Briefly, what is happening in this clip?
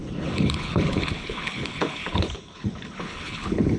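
Spinning rod and reel being reeled in from a kayak.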